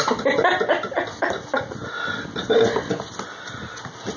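Puppy playing with a plush toy on a vinyl floor: a quick run of clicks and taps from claws and toy over the first two seconds, with a few short puppy growls, then quieter.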